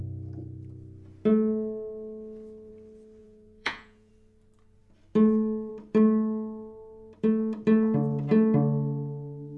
Umeå. Violin makers workshop.
Tuning a cello
26 February 2011, 14:18